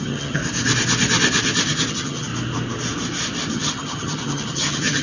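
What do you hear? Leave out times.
Graphite drawing pencil shading on paper: faint, repeated strokes of the lead across the sheet.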